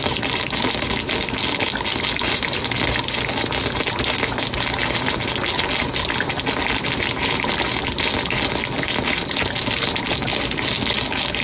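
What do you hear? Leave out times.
Chicken juices with a little oil simmering in a stainless steel wok around a halved whole chicken, bubbling and sizzling as a steady crackle of many small pops. The liquid is water the chicken released while covered, now cooking off.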